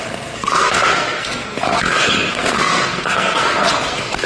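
Pickleball paddle striking the ball during a rally: several sharp pops spaced a second or two apart.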